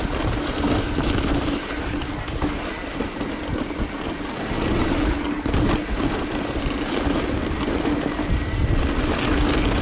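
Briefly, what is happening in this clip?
Mountain bike riding down a rough trail: tyres rumbling over dirt and rock and the bike rattling with frequent knocks over bumps, with a steady hum underneath and wind on the microphone.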